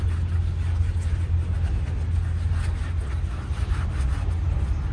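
Rag in a gloved hand rubbing a black coating onto the inside of a cement planter, a soft irregular scrubbing, over a steady low rumble.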